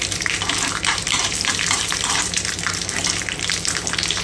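Mustard and fenugreek seeds sizzling in hot coconut oil in a small pan, with frequent irregular crackles as the mustard seeds begin to pop, and a metal spoon stirring them around the pan.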